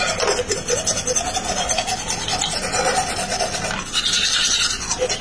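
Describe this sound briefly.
Manual toothbrush scrubbing teeth, the bristles rasping in stretches of back-and-forth strokes broken by short pauses.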